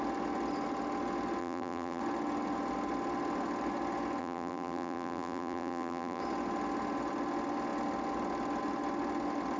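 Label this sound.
film projector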